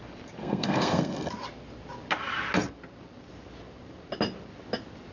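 Tableware noise at a meal: utensils scraping and clicking against a frying pan and bowls. Two short noisy scrapes, the second ending in a sharp clack, then two light clicks near the end.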